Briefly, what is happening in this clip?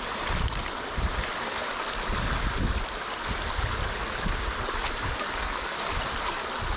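Water rushing and swirling through a freshly opened breach in a beaver dam as a potato rake drags sticks and mud out of it. Scattered snaps and knocks come from sticks and the rake, over a low wind rumble on the microphone.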